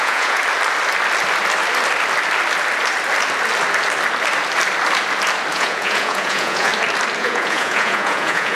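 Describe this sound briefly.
Audience applauding steadily with dense, continuous clapping.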